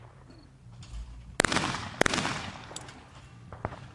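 Two shotgun shots at a pair of clay targets, about half a second apart, each followed by a fading echo.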